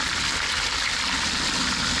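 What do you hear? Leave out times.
Speckled trout pieces deep frying in hot oil in a wok: a steady sizzle with fine crackling.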